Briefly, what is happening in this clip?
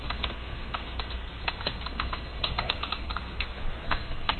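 Computer keyboard being typed on: faint, irregular keystrokes in short runs, over a low steady hum.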